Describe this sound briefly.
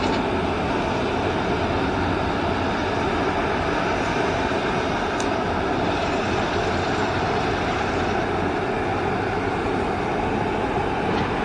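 Steady low rumble with a faint hum underneath: the engine drone of the container ship EVER COMPOSE under way close by, with no change through the passage.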